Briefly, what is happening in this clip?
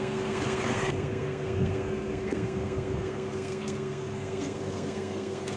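A steady mechanical hum holding one constant pitch, over a light background hiss with a few faint ticks.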